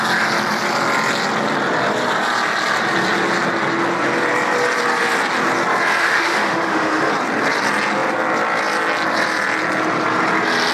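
The field of NASCAR Camping World Truck Series race trucks running at racing speed, their V8 engines blending into one loud, continuous drone of many engine notes that rise and fall as the trucks lap the speedway.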